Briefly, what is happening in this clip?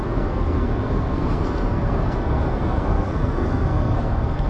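Low-floor light rail tram running, heard from the cab: a steady rumble of wheels and running gear.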